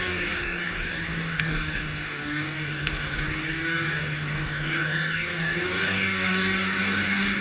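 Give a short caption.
Arctic Cat snowmobile engine running under way, its pitch rising and falling gently with the throttle over a steady hiss, with a few brief knocks.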